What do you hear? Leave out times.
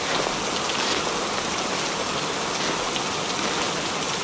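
Heavy rain falling steadily.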